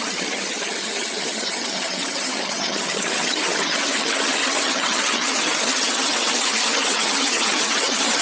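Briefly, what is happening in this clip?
Shallow stream running over rocks and small cascades.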